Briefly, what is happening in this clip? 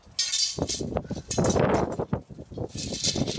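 YGTQ6-16 rebar straightening and cutting machine running steadily, with a low hum and dense rapid clicking as wire feeds through its straightening rollers.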